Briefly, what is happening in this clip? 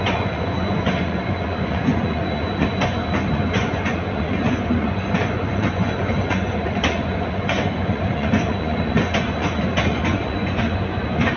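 Indian Railways LHB passenger coaches rolling past: a steady rumble of steel wheels on rail, with frequent sharp clicks as the wheels cross rail joints and a thin, steady high whine from the wheels.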